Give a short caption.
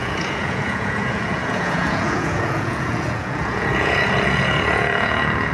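Street traffic noise: motor vehicle engines running and passing in a steady low rumble.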